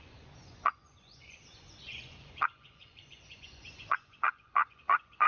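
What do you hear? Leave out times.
Turkey yelping: two single sharp notes.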